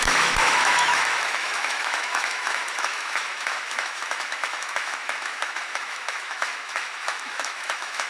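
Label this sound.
applause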